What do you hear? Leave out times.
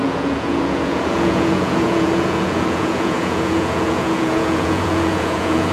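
Zamboni ice resurfacer's engine running steadily.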